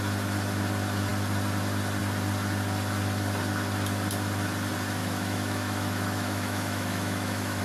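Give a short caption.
Front-loading washing machine running, its drum turning the wet laundry with a steady low motor hum and a few faint clicks.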